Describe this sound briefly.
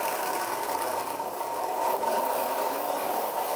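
Lionel Standard Gauge toy train passing close by: the steady whirring of its electric locomotive motor and its wheels running on three-rail metal track.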